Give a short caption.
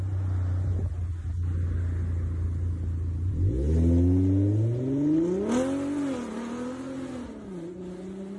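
Ford F-150 3.5L twin-turbo EcoBoost V6 through a dual Raptor exhaust (Raptor downpipes, resonator delete, factory Raptor muffler, turndown tips), accelerating hard several times. The engine note climbs and falls through each pull, with a steadier low drone in between, mostly heard from inside the cab.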